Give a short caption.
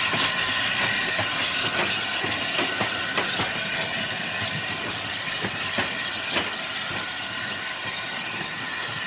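Steam locomotive hauling coaches away: a steady steam hiss with wheel clicks over the rail joints, slowly fading as the train recedes.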